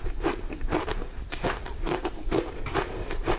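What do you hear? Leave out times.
Close-miked chewing of shaved ice: a rapid, steady run of icy crunches, with a few louder bites now and then as fresh mouthfuls go in.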